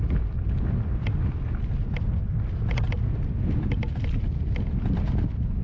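Wind buffeting the microphone over the rumble of an electric unicycle rolling down a rough dirt trail, with scattered short clicks and rattles.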